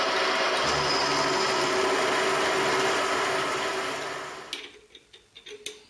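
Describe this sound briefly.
Benchtop mini milling machine running steadily.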